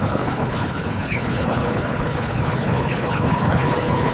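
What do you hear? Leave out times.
Birds call in short chirps here and there over a steady outdoor background.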